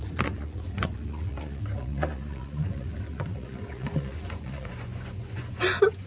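A horse drinking from a bucket of water: irregular gulps and the water sloshing in the bucket, with a louder noisy burst about five and a half seconds in.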